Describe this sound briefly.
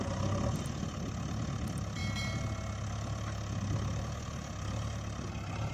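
Vehicle engine running with a steady low drone.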